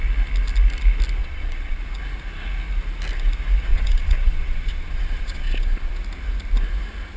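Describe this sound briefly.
Low, fluctuating rumble of wind buffeting the microphone.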